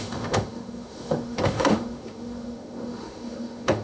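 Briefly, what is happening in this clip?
A string of irregular clicks and knocks over a faint steady hum in a car's cabin. No fuel pump is heard running: with only the fuel pump fuse in, the pump stays off.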